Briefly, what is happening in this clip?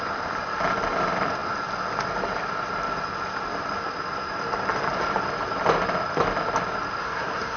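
Ramyun noodles boiling in an aluminium pot on a gas burner while being stirred with chopsticks: a steady bubbling and burner hiss.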